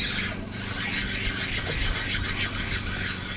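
Steady low hum of a boat motor, with a continuous hiss of wind and water over it.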